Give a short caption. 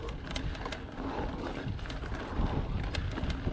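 Mountain bike ridden over a dirt forest trail: knobby tyres rumbling over roots and loose ground, with many small knocks and rattles from the bike, and wind on the microphone.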